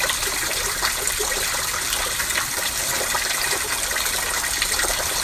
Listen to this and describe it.
Soundscapes > Nature
Collecting first rain water into buckets
Collecting water in buckets
field-recordings, water